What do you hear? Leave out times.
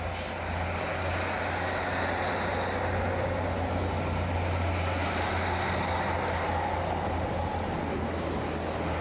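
Two coupled diesel multiple units, a Class 156 leading and a Class 158 behind, pulling away and passing close by: a steady low engine drone under wheel and rail rumble that grows steadily louder as the units gather speed.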